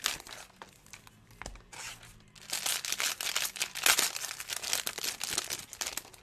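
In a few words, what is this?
card pack wrapper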